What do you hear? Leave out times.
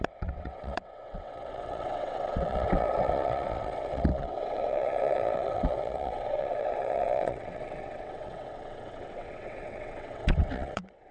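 Muffled, steady mechanical drone and water hiss picked up through an underwater camera housing as it moves over the riverbed, with a few sharp knocks.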